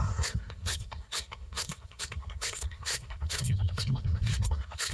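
A comb raked through a dog's thick coat in short strokes, about two scratches a second, over a low rumble: combing grass seeds out of the fur.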